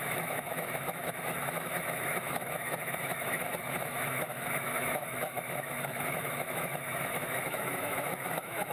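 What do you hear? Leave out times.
Electric RC speedboat running at speed.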